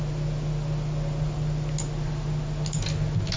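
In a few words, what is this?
computer mouse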